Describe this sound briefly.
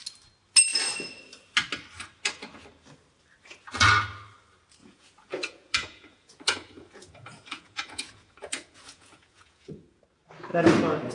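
Ratchet and 19 mm socket working a BMW front brake caliper bolt loose: scattered metal clicks and clanks of the tool.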